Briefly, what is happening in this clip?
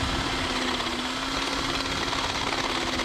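A drill spins a homemade mild-steel facing cutter over a guide pin, shaving the top of a Ford manual transmission's repaired clutch fork pivot ball boss flat. The motor's pitch dips and recovers as the cutter bites.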